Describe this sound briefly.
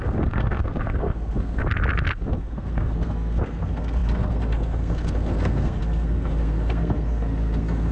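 New Holland Kobelco E50.2 mini excavator's diesel engine running steadily, heard from the cab.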